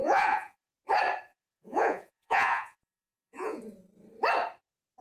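A Chihuahua barking at a stuffed toy horse that scares it: about six short, sharp barks in a row, roughly one every half second to second.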